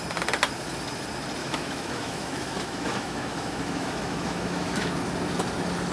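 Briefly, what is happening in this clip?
A diesel train approaching, its engine's low steady hum growing louder through the stretch, with scattered sharp clicks from the wheels on the track.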